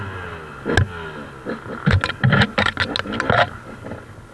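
Off-road vehicle lurching over rough ground: one sharp knock about half a second in, then a quick run of knocks and rattles lasting over a second, over the low sound of its engine changing pitch.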